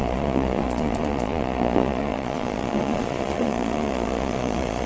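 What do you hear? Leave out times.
Cabin noise of an N700A Shinkansen train rolling into a station.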